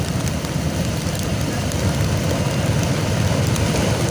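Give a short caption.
Steady low rumble of a hot volcanic mudflow (lahar) from Semeru moving down a river valley and steaming, slowly growing louder.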